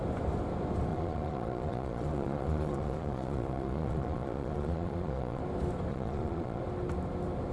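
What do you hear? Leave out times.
Route bus heard from inside the passenger cabin while driving: steady engine drone and road rumble with a faint hum.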